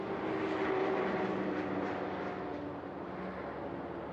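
A running engine drones steadily, with a few humming tones that sag slightly in pitch around two seconds in.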